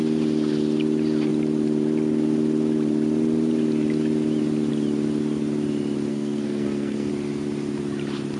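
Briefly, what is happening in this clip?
A steady engine drone fades away slowly, with birds chirping briefly here and there.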